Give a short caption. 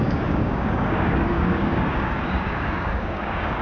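Boeing 787's jet engines running at low power as the airliner moves along the ground: a steady rush of engine noise.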